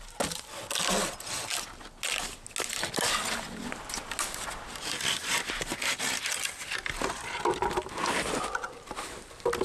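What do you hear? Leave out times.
Dry firewood being chopped, split and broken.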